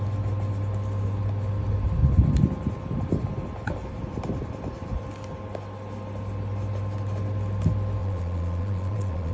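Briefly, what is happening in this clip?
Coloured pencil scratching across sketchbook paper, shading in small strokes, over a steady low hum.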